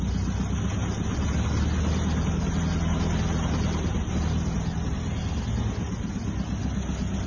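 Rebuilt Lycoming O-235 four-cylinder, air-cooled aircraft engine running steadily on a test stand during its run-up, propeller turning. It gets a little louder about two seconds in and eases off slightly near the end.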